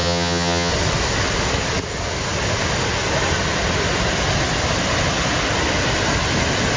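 The lower falls of the Brule River pouring heavily over rock: a loud, steady rush of water with a deep low rumble.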